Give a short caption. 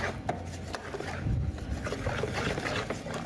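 Wire whisk beating thick caramel cake batter in a pot, its wires scraping and rubbing against the pot's sides and bottom in continuous, uneven strokes as freshly added wheat and tapioca flour is worked in.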